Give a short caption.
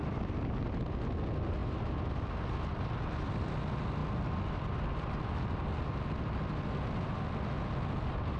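Tandem paramotor's engine and propeller running steadily in flight, mixed with heavy wind rush on the camera microphone.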